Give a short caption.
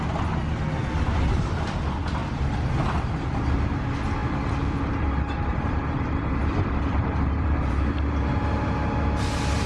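Cabin sound of a 2002 Gillig Advantage transit bus under way, its Cummins ISC inline-six diesel running steadily under the floor, with scattered rattles and clicks from the body.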